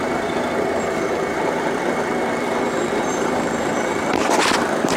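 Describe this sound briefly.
Mercedes-Benz O-500 MA articulated bus running with a steady, rough engine rumble ('ronco podre') that the uploader thinks may come from a holed exhaust.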